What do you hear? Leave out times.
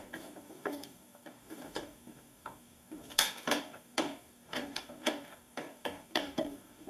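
Wires and a steel electrical junction box being handled: irregular small metal clicks, knocks and scuffs as the wires are worked into the box, a few sharper clacks among them.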